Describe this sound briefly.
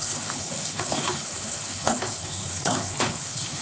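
Onions, tomatoes and green chillies sizzling in oil in a pan while a spatula stirs them, with frequent short scrapes and knocks of the spatula against the pan.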